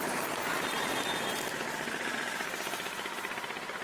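KTM 250 Adventure's 248.76 cc liquid-cooled single-cylinder engine idling, a rapid, even chain of exhaust pulses that fades a little toward the end.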